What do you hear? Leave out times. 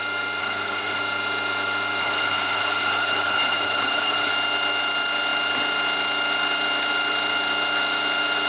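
Milling machine spindle running at 1,600 RPM with an engraving cutter scribing a line in an aluminium block: a steady mechanical whine of many tones over a low hum.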